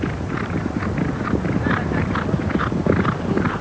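Hoofbeats of galloping racehorses on turf, a steady rhythm of hoof strikes a few times a second.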